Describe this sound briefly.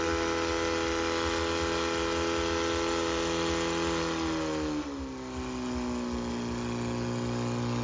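Portable fire pump engine running at high revs under load, driving water through the hoses to the nozzles.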